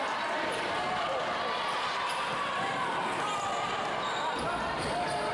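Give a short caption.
A basketball dribbled and bounced on an indoor court during play, over steady, overlapping chatter and calls from players and spectators, echoing in a large sports hall.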